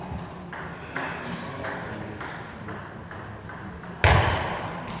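Table tennis rally: the ball clicking off the bats and the table in an irregular series of sharp ticks. About four seconds in comes a sudden loud burst, the loudest sound, fading over the next second.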